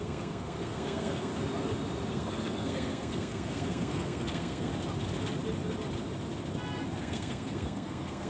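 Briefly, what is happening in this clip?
Steady rumble of engine and road noise heard from inside a moving road vehicle driving through city traffic.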